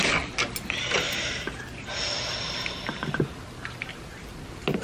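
Handling noise: a loud knock at the start, then rustling and scattered light clicks and knocks as things are moved about close to the microphone, with a soft hiss about two seconds in.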